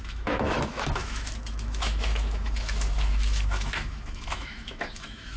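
A few sharp clicks and knocks with light rustling: a measuring rule, pencil and plywood boards being handled on cardboard while wall positions are marked out, over a steady low rumble.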